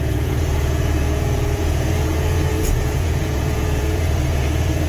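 A David Brown 1490 tractor's four-cylinder diesel engine running steadily under way, heard from inside the cab. There is a single brief click about three seconds in.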